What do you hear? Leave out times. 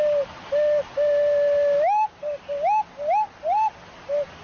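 Punai walik jawa pigeon calling in runs of short whistled notes that rise in pitch, some held out into longer level notes.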